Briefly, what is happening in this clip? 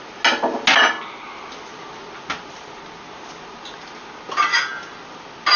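Pots and dishes clattering as they are taken out and set down.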